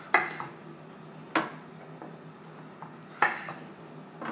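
New potatoes dropped one at a time into a metal roasting tin: four separate knocks a second or two apart, the last one faint.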